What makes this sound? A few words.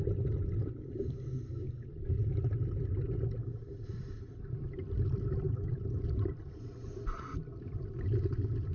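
underwater water noise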